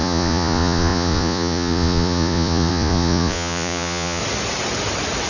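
Shallow mountain stream water running over rocks, a steady hiss, with low rumbling from wading through the shallows. About three seconds in it switches abruptly to a brighter, even rush of water with the rumble gone.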